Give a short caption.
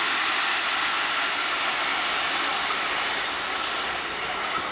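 JR Central 313 series electric train running past the platform: a loud, steady rush of wheel and air noise that slowly fades.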